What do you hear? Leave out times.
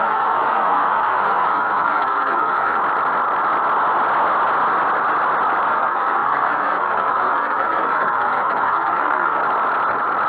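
Steady rushing wind and road noise on the microphone of a bicycle-mounted camera while riding along a main road, even and unbroken throughout.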